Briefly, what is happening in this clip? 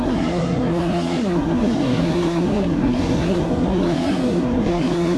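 Motorboat engine running at a steady, unchanging speed, a constant low hum over a rushing noise, as the boat travels out to sea.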